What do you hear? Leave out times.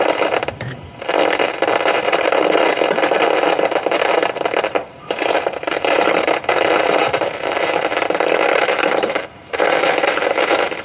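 Thunderstorm noise.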